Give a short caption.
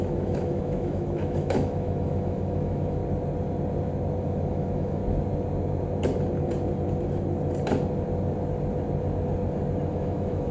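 Steady machine hum holding several fixed pitches.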